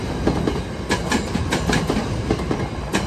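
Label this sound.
train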